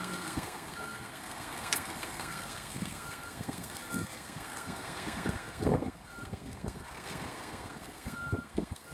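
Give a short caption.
A heavy truck's diesel engine running.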